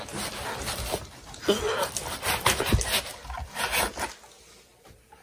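Power supply unit being worked out of a tight cutout in packing foam: rubbing, squeaking and scraping of foam against its casing, with a knock about three seconds in. The handling stops about four seconds in.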